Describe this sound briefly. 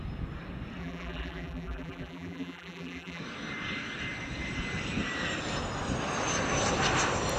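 Gulfstream business jet's twin rear-mounted turbofans on landing approach, growing steadily louder.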